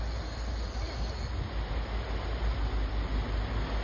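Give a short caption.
A sportfishing boat's engines running steadily at trolling speed, a low rumble under the rushing, churning water of its wake.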